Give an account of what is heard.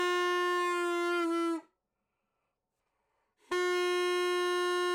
Sound effects > Objects / House appliances
HORNCele-Blue Snowball Microphone, CU Vuvuzuela, Blowing Nicholas Judy TDC
A vuvuzuela blowing.
blow, Blue-brand, Blue-Snowball, toot, vuvuzuela